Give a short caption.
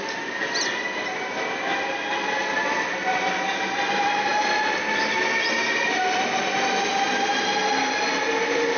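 NS yellow-and-blue double-deck electric train pulling out of an underground platform, its motors whining in several tones that rise slowly in pitch as it gathers speed, over the rumble of the wheels.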